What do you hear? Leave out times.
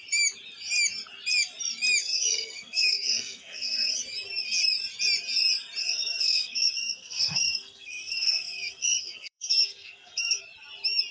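A crowd of quail chicks peeping nonstop, many short, high chirps overlapping, over a faint steady hum.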